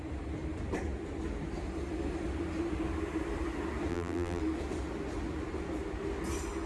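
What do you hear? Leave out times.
Older MBTA Red Line subway train pulling in alongside the platform and slowing to a stop.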